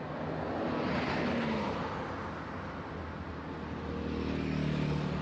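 Two road vehicles drive past one after the other, the engine and tyre noise swelling and fading, the first passing about a second in and the second around four and a half seconds in.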